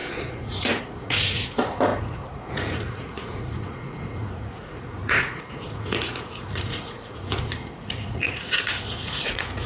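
Hands handling a small leather camera-flash case: soft rustling and scattered light clicks. A sharp click about five seconds in, as the case's press-stud flap comes open, is the loudest sound.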